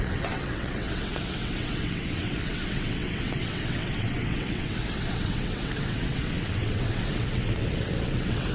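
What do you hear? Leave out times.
A vehicle engine running steadily as a low rumble, mixed with wind and handling noise on a phone's microphone.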